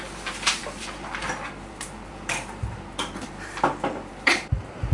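Paper sheets and a ceramic coffee mug being handled on a tabletop: scattered light clicks, knocks and rustles, with a few dull thumps near the end.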